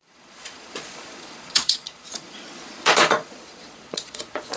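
Short clicks and clatters of metal handling: a clamp or pliers gripping a rusty hammer head in a plastic tub of rust-removal solution. The two loudest knocks come about two and three seconds in, with a few lighter ticks near the end.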